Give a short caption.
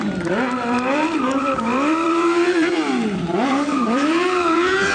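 Sport motorcycle's engine revving hard, its pitch swinging up and down again and again. The rear tyre spins and skids on the asphalt in a smoking burnout donut.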